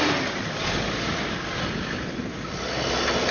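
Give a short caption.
SUV engine revving hard as the vehicle struggles in deep mud with its wheels spinning.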